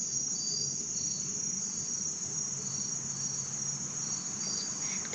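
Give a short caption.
Steady, high-pitched chorus of insects.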